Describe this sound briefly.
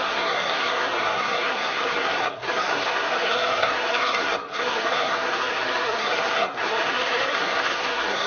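Battery-powered motor driving the antennavator cart, running steadily with a light whine as it raises the antenna up the tower.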